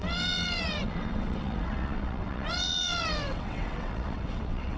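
Calico kitten meowing twice, high-pitched calls that rise briefly and then fall in pitch; the second, a couple of seconds later, is a little longer and louder.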